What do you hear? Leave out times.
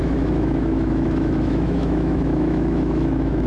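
ATV engine running at steady revs.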